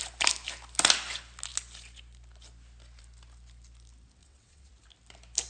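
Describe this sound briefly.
Hands squishing, stretching and pressing a large glossy glitter slime with small beads mixed in: irregular sticky clicks and crackling pops that come in clusters, over a faint low hum.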